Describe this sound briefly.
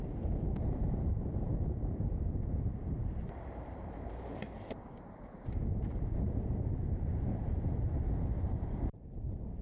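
Heavy wind buffeting on an action camera's microphone during mountain-bike riding, with a few sharp clicks and knocks.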